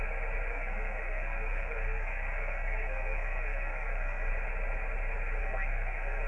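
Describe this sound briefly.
HF ham radio receiver hissing with band static through its speaker while the tuning dial is turned on a dead 20-metre band.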